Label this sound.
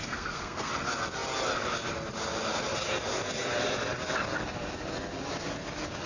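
racing kart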